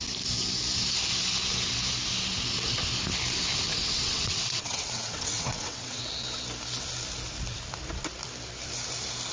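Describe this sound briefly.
Pork sizzling as it cooks, a steady hiss scattered with small pops and crackles.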